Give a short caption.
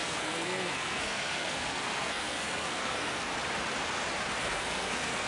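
Steady heavy rain falling on an umbrella held overhead, mixed with the hiss of car tyres on a wet road.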